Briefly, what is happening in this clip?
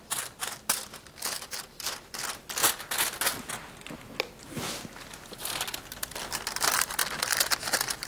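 Aluminium highlighting foil crinkling as it is folded and handled, in an irregular run of short crackles.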